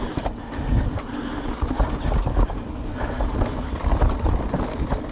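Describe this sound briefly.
YT Decoy e-mountain bike rolling fast down a dirt forest trail: tyre rumble with a continuous clatter of chain and frame over bumps and roots.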